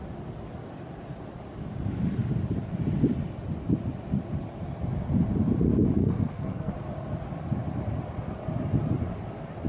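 Wind gusting against the microphone in uneven low buffets, loudest about five and a half seconds in, over insects chirping in a steady, evenly pulsing high note.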